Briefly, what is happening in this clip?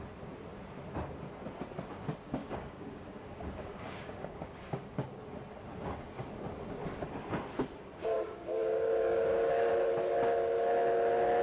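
Train wheels clicking over rail joints, heard from inside a passenger coach.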